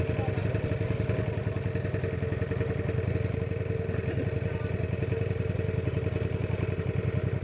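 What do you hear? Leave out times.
A small boat's engine running steadily under way, with an even chugging beat and a steady hum over it.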